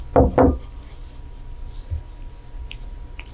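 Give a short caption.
Small clicks and handling noises of pliers and 3.5 mm craft wire as the wire is bent into a curl.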